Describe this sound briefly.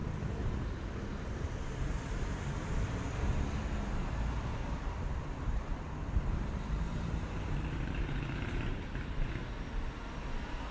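City street traffic: steady road noise of passing cars.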